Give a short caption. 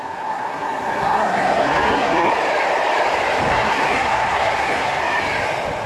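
Locomotive-hauled PKP Intercity passenger train, led by an EP07 electric locomotive, running through the station.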